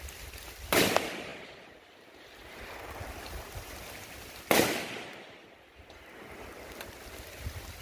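Two rifle shots from an 18-inch AR-10 in .308, about four seconds apart, each dying away in a short echo, with a steady rushing noise between them.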